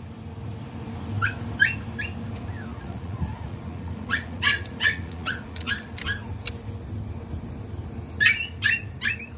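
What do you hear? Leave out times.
Puppy yipping: short, high-pitched yelps in several quick bursts of three to six.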